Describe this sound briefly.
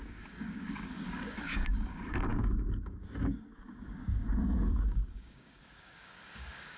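Wind rumbling and buffeting across an action camera's microphone, with irregular bumps and knocks of handling as the wearer moves.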